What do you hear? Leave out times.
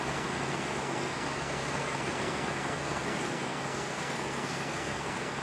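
A fire engine's engine runs steadily at the scene, with a faint whine that rises and falls and a single click.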